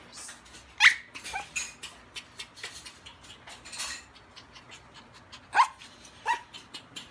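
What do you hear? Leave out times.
Small puppy giving short, sharp yips, about five in all.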